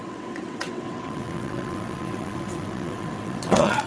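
Steady low room hum with a faint, thin, high whine over it; near the end, one brief loud noise.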